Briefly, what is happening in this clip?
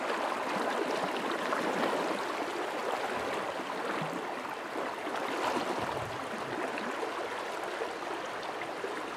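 Shallow river running fast over a rocky riffle: a steady rushing and burbling of water.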